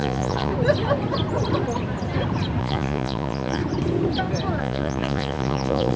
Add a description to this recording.
Chirp, Goose calls and Birds sound, Footsteps, pigeon, Bell sound, Zoom H2n MS+XY